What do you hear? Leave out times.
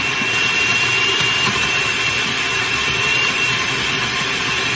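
Countertop blender running steadily, blending a smoothie of frozen banana and frozen mango with spinach and juice, with a steady high whine over the motor noise.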